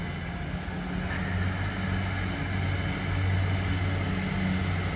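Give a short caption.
Grand Central Class 180 diesel multiple unit running past at low speed.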